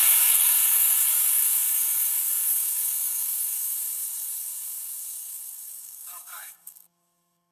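Closing tail of a drum and bass track: a hissing noise wash that fades slowly over about seven seconds. A brief flutter comes just before it cuts off.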